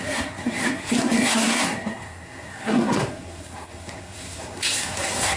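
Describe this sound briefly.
Plastic basket drawer of a GWEICH air fryer being slid and pushed into the fryer body.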